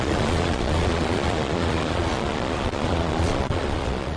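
Steady rushing noise of surf with a low rumble, dropping out briefly twice near the end.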